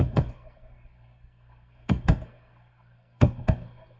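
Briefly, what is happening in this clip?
Computer keyboard keys pressed one at a time: seven short sharp taps, mostly in quick pairs, over a faint low hum.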